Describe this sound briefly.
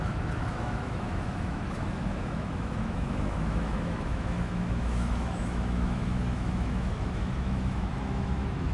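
Steady road traffic at a busy city intersection: cars and scooters passing.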